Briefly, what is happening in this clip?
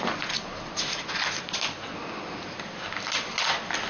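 Clear plastic sleeve pages of a banknote album being turned and handled.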